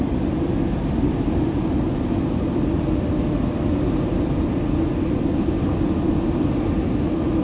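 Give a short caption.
Steady road and engine noise of a campervan travelling at motorway speed, heard from inside the vehicle.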